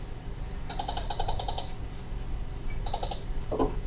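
Computer mouse scroll wheel being rolled, its notches ticking in quick even runs. There are about ten ticks about a second in and a shorter run of a few ticks about three seconds in.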